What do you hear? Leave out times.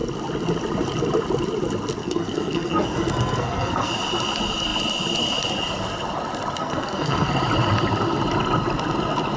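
Scuba diver breathing through a regulator underwater.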